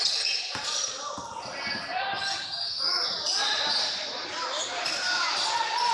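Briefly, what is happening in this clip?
Basketball game sound in a large, echoing gym: a basketball bouncing on the hardwood court under the talk of players and spectators.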